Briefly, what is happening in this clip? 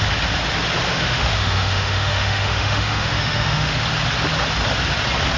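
Water from an artificial rock waterfall splashing steadily into a small pool, with a steady low rumble beneath it.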